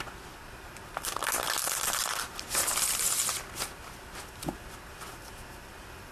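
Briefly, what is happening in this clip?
Tarot cards being shuffled.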